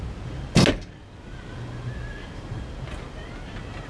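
A Win&Win recurve bow being shot: the string is released with one sharp snap a little under a second in.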